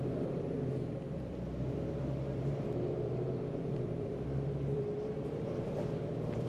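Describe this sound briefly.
Onboard sound of an Orion VII NG transit bus with a Cummins ISL inline-six diesel and Allison B400R transmission, heard from inside the cabin.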